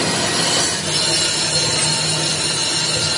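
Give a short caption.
Workshop machinery running with a steady, high metallic squeal, and a few sharp metal knocks as a large steel spur gear is set on its arbor on the gear-cutting machine.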